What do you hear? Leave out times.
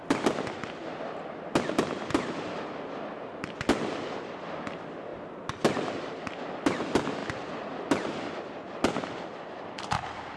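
Professional fireworks display: aerial shells bursting in the sky.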